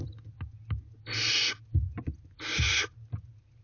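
Barn owl owlets giving hissing calls, three rasping hisses about a second and a half apart, with short knocks and scratches from the birds moving about on the nest box floor.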